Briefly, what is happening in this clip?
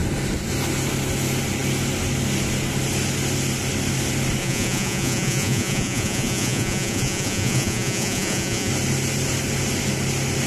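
Small motorboat's engine running steadily under way, with wind and rushing water over it.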